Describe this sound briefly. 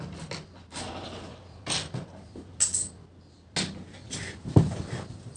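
Handling of small plastic paint pots and a paintbrush on a wooden tabletop: scattered clicks, taps and rustles.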